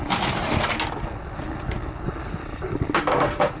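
Handling noise from a dental table's tray being gripped and moved: a few knocks and clicks with rubbing in between, the busiest about three seconds in.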